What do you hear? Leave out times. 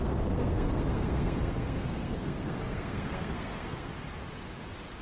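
Ocean waves breaking and washing up a sandy beach, a steady rush with two slow swells.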